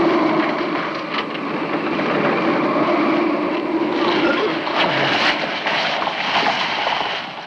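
Loud, steady rush of air escaping through a bomb-blown hole in a jetliner's fuselage during rapid decompression, with several knocks and clatters of loose debris.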